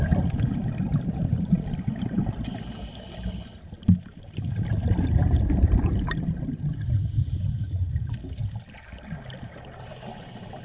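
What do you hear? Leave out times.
Scuba regulator exhaust bubbles heard underwater.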